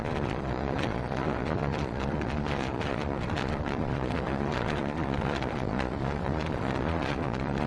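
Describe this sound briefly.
Wind buffeting the microphone at the open door of a fast-moving passenger train, over the steady rumble of the coach running on the track.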